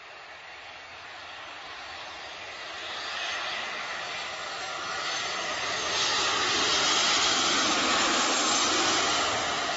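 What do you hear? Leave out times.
Twin-engine jet airliner on final approach flying low overhead.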